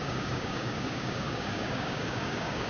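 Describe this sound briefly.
A fast, rocky river rushing over stones, a steady, even noise.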